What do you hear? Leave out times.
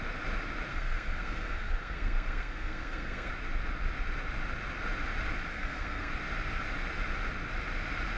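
Wind buffeting the camera's microphone during a fast ski descent, with the steady hiss of skis sliding over packed, groomed snow.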